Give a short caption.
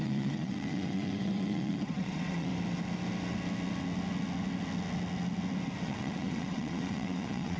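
Motorcycle engine running at road speed, with wind rushing over the microphone.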